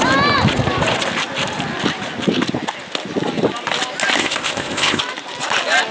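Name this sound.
netball players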